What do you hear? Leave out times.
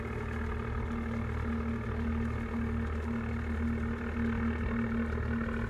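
Engine running steadily. First a low rumble.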